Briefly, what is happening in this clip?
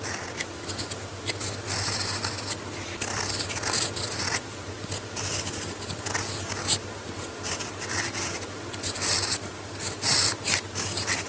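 Fountain pen nib scratching across paper, writing Korean characters in short strokes with brief pauses between them; faint and close.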